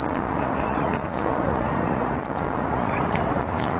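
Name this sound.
otter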